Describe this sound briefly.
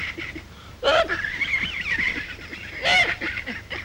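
Laughter in short repeated fits.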